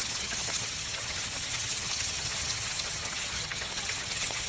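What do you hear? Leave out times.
Beef chuck steak and New York strip steak searing on a flat-top grill: a steady sizzle with scattered small crackles.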